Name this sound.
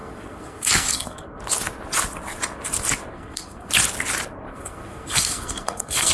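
slime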